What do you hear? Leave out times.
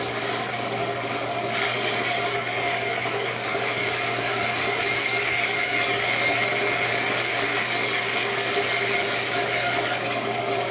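Band saw running with a half-inch blade, its motor humming steadily while the blade cuts curved relief cuts into a small wooden board.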